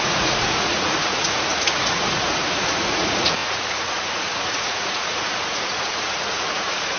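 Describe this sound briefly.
Steady rain falling on surfaces.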